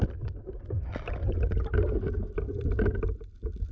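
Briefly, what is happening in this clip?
Muffled underwater sound picked up by a camera in its housing.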